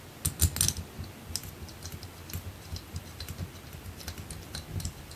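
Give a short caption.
Mostly near silence with faint scattered clicks and taps of small screws and metal parts being handled and hand-threaded into an aluminium motorcycle carburetor body.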